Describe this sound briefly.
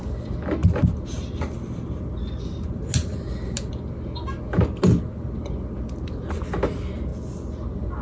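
Hands handling lead wires and electrical tape, with scissors snipping.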